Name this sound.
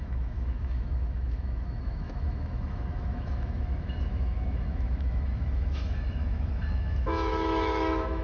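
train horn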